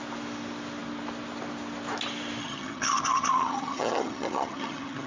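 Shoelace being pulled through the eyelets of a leather boat shoe: soft rustling and scraping of the lace and leather, with a brief squeak about three seconds in and a burst of scraping about a second later, over a steady low hum.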